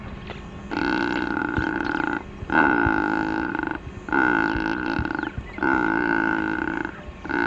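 Secretarybird calling: a series of drawn-out, pitched calls, each a little over a second long with short pauses between. Four are complete and a fifth starts near the end.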